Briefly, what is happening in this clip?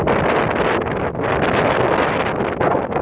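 Wind buffeting the microphone in gusts.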